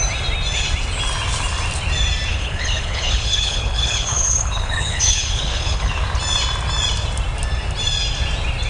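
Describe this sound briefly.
Several birds singing and calling in woodland: many short high chirps.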